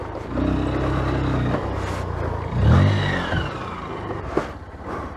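Honda CBF 150's single-cylinder engine labouring under load as the motorcycle is pushed up a steep dirt slope, the revs rising and falling with a sharper rev a little after two and a half seconds in.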